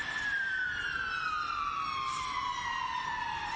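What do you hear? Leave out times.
Fire engine siren sounding a slow wail, three rising-and-falling sweeps that climb quickly and fall slowly.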